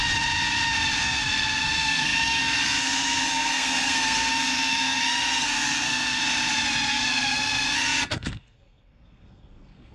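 FPV racing quadcopter's motors and propellers whining steadily at several even pitches. About seven and a half seconds in, a short clatter as the drone crashes, and the motor whine cuts off abruptly.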